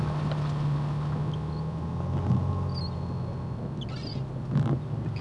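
Toyota FJ Cruiser's 4.0-litre V6 running at low speed, heard from inside the cab on a muddy dirt track. There are two sharp knocks in the second half, and a few short high chirps.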